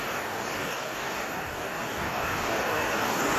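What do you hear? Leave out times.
Ocean waves breaking.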